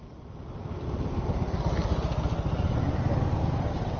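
Sport motorcycle engine running at low speed as the bike rolls slowly, rising over the first second and a half and then holding a steady low rumble.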